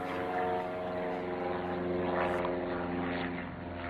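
Propeller aircraft engine running steadily, heard as a stack of steady tones.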